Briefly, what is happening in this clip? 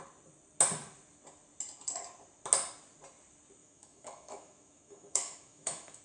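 Irregular metallic clicks, taps and clinks of a hex key and hands working bolts on a homemade five-cylinder radial engine during disassembly, with some sharper knocks now and then.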